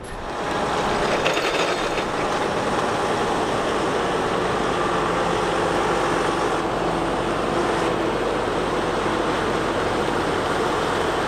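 Semi truck's diesel engine running as it pulls an empty heavy-haul lowboy trailer away, a loud steady drone that comes up about half a second in.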